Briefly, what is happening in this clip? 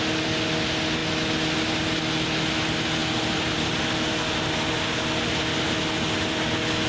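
JLSD1500 sawdust machine and its belt conveyors running: a loud, steady mechanical drone with a constant hum that does not change.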